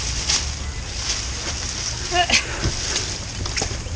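Soft rustles and knocks of a black plastic trash bag being handled on a boat deck, over a low steady rumble, with a brief voice sound about two and a half seconds in.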